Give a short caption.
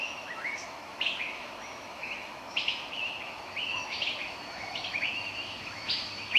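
Several small birds chirping and calling in a forest ambience.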